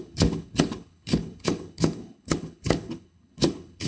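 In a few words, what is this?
knife chopping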